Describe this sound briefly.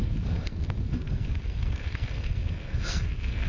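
A mountain bike rolling over rocky singletrack: tyres crunching over stones and the bike clicking and rattling, under a heavy low rumble of wind on the action camera's microphone.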